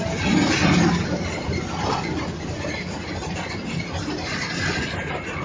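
Engine and road noise of a moving vehicle, heard from inside it as it drives: a steady low rumble with some rattle, a little louder about half a second in.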